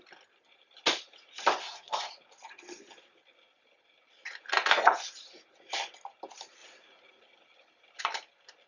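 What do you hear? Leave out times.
Pages of a glossy photo book being turned by hand, one after another.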